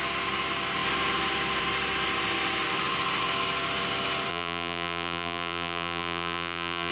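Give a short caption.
Large vertical band sawmill running steadily while a big rubberwood log is fed through its blade to be split lengthwise: a loud, continuous machine noise with a few constant tones.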